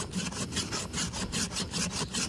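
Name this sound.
hand saw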